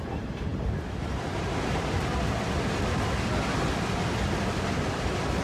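Steady rushing noise of wind buffeting the microphone on a moving train, with the rumble of the ride underneath. It grows a little louder and fuller about a second in.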